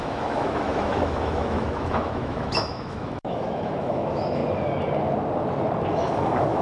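Car tyres rumbling over a cobblestone street as a car drives past, with a few short high squeaks. The sound cuts out for an instant about halfway, then the rumble swells again toward the end.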